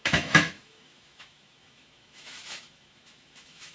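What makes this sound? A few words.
aluminium foil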